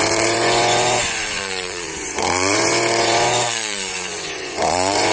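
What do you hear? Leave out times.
Petrol backpack brush cutter cutting tall grass.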